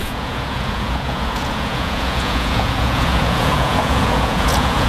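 Steady low rumble of road traffic, with a single sharp smack about four and a half seconds in as a blow lands.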